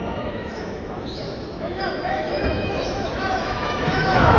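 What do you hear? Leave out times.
A basketball bouncing on a hardwood gym floor during play, with players and spectators calling out in the echoing gym.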